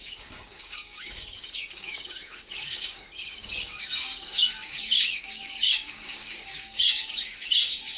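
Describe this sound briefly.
A group of budgerigars chattering.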